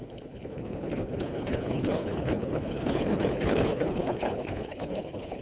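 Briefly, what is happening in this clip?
Mountain bike riding down a dirt trail: tyre rumble and wind rushing over the microphone, with the rattle of the bike, rising and falling with speed.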